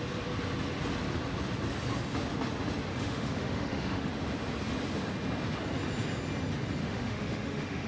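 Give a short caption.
Freight train autorack cars rolling past close by, a loud steady rumble and rattle of wheels on rail.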